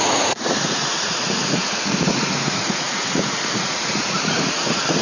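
Waterfall rushing: a steady rush of falling water, broken by a short dip and a change in tone less than half a second in.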